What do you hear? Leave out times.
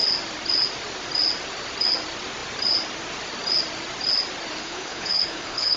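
Night insects, cricket-like, chirping faintly.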